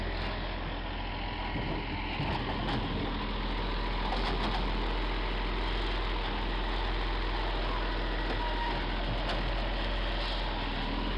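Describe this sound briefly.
Iveco Acco side-loader garbage truck's diesel engine idling, loud and steady.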